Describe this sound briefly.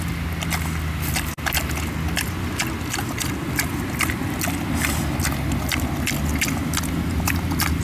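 A pig chewing and crunching hand-fed food, including a carrot.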